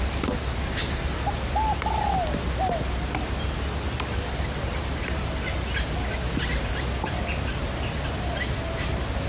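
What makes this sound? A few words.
bird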